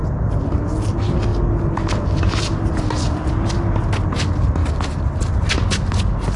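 Footsteps and shoe scuffs on a hard tennis court, with two sharper knocks about three and a half seconds apart, over a steady low rumble.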